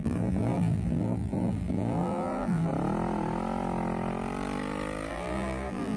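Motorcycle engine blipped a few times, then accelerating hard away through the gears: the engine note climbs, drops at a gear change about two and a half seconds in, climbs again, and drops once more near the end.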